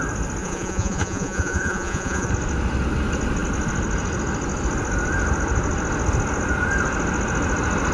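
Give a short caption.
A cuckoo chirping over and over.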